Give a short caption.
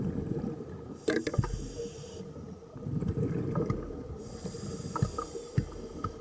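Scuba diver breathing through a demand regulator underwater: four breaths, each a rumbling burst of exhaled bubbles and a hissing inhale.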